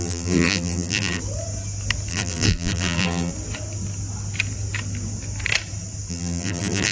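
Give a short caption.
Sharp clicks and small metallic rattles from a die-cast metal toy Bentley SUV being handled and turned over in the fingers: about six separate clicks.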